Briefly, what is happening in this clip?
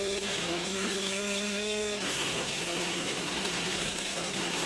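Rotax DD2 kart's 125 cc two-stroke single-cylinder engine at racing speed, heard onboard.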